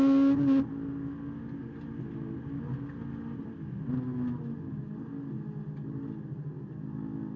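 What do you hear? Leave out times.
Honda S2000 race car's four-cylinder engine running at steady revs.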